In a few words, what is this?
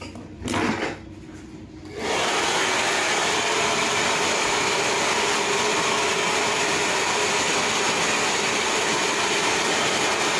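hair dryer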